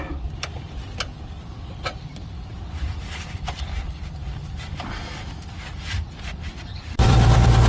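Light tool clicks and metallic knocks from a wrench working on a power steering banjo bolt under the car. About seven seconds in, the Nissan 300ZX's V6 engine comes in, idling steadily and much louder.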